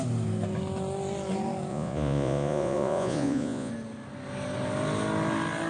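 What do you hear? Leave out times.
Dirt-track race car engines revving and easing off as the cars lap the track, their pitch rising and falling over and over.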